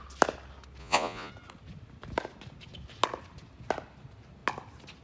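A pickleball rally: paddles striking the hollow plastic ball back and forth, about seven sharp pocks at uneven intervals.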